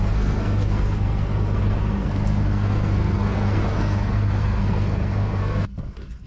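Outboard motor of a passing fishing boat running steadily at cruising speed, a low even hum with water noise, cutting off abruptly about five and a half seconds in.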